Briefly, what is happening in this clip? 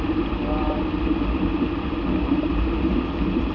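Steady rush of flowing river water over rapids, even and unbroken.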